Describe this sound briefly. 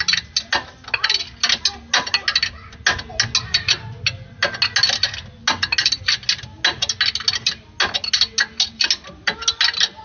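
Ratchet wrench clicking in fast runs as a nut on a lower suspension bolt is spun loose.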